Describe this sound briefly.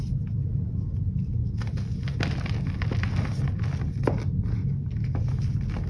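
Gloved hand crumbling chunks of Comet powdered cleanser and letting the powder sift through the fingers into a sink: soft crunching and crinkling with a few sharper crackles, over a low steady hum.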